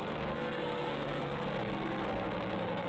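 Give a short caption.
Straight-piped Peterbilt diesel truck engine running very loud.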